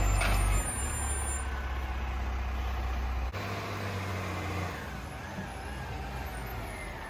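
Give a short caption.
Garbage truck running, its engine note stepping up and down several times, with a few sharp knocks along the way.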